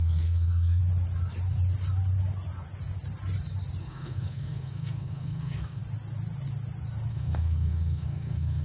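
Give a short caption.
Steady, high-pitched insect chorus, unbroken throughout, over a faint low hum.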